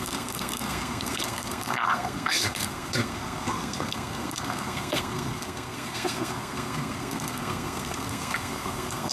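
Water splashing as it is poured from a plastic mug over a hand onto dirt ground, with a few short spatters about one and a half to two and a half seconds in and a single sharp click near the middle.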